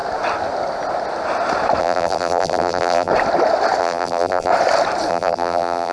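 Shallow river water rushing and gurgling over rocks, with a couple of louder swells about two and a half and four and a half seconds in.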